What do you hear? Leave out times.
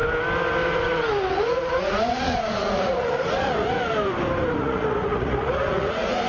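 FPV quadcopter's electric motors and propellers whining, the pitch rising and falling constantly with the throttle.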